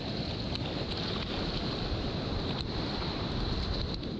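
Wind buffeting the microphone over the steady wash of surf, foamy water running up the beach around the feet.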